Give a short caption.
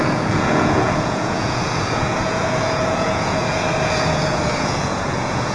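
Electric ducted fan of a 90mm RC jet (an 11-blade fan on a 1500kv inrunner) whining as the model flies a pass.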